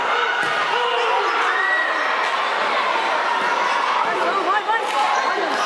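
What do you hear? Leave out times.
Futsal play on a hard indoor court: the ball thudding off feet and the floor now and then, over the steady chatter and shouts of a crowd of spectators and players, echoing in a large hall.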